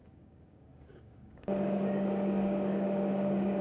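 Steady machine hum with a low and a higher constant tone over a rushing noise, starting abruptly about one and a half seconds in after near quiet.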